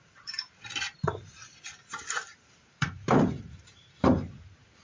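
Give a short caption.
A string of light clicks and knocks.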